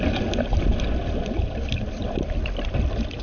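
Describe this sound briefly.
Muffled underwater rumble and water noise picked up by a camera at a shark cage, with a few sharp knocks.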